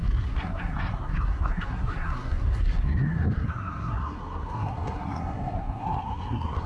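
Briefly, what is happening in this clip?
Emergency vehicle siren on a slow wail.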